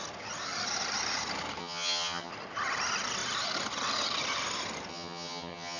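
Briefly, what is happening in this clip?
Traxxas 1/16 Summit VXL brushless electric RC truck being driven hard across grass, working its motor under load. Its motor and drivetrain noise comes in several bursts as the throttle goes on and off.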